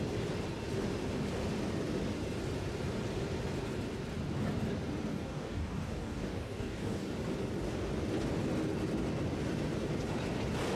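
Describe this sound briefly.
Freight train rolling past at close range: a steady rumble of cars on the rails.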